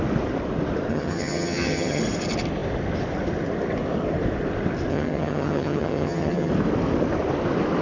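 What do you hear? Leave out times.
Ocean swell surging and washing over a sandstone rock ledge in a steady rush.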